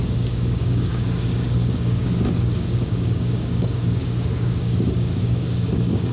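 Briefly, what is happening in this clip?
Plastic punch-down tool seating the wires of a Cat 6 cable into an Ethernet keystone jack, giving about half a dozen sharp clicks spread apart, over a steady low hum.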